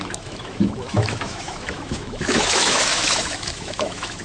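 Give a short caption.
A hooked red emperor splashing and thrashing at the surface against the boat's hull as it is grabbed and lifted out by hand.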